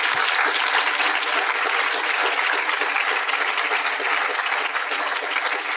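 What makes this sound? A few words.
applause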